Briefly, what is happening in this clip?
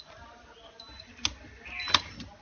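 Pliers and wire ends clicking, knocking and scraping against the metal terminals and plastic bodies of miniature circuit breakers as the wires are loosened and pulled free, in irregular sharp clicks with short scratchy rattles between them.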